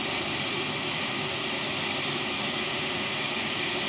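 Hot air rework station blowing a steady hiss of hot air onto a TPS65988DH chip while the chip is reflowed onto a laptop motherboard.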